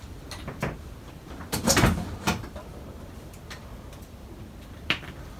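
Scattered clicks and knocks from a power plug being handled and plugged in, loudest in a short cluster about one and a half seconds in. The ceiling fan does not start, so no motor is heard.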